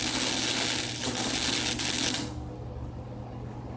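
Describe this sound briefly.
Flux-core MIG welding arc from a Handy MIG 115-volt welder crackling steadily as a weld is laid on steel chain links.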